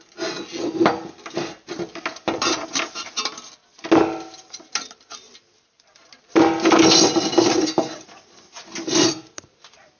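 Handling noise from a computer power supply being taken apart: its circuit board and wiring knock and scrape against the steel case and the bench in irregular clicks and rattles, with sharp clunks about three and a half seconds in and about six and a half seconds in.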